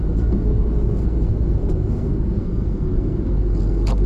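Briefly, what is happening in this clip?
SsangYong Korando's 2.9-litre turbodiesel engine running under way as the vehicle drives along a rough off-road track, a steady low rumble.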